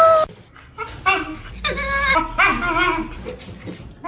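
Husky whining and yowling in a string of drawn-out calls that waver up and down in pitch. A louder high call at the start cuts off after about half a second.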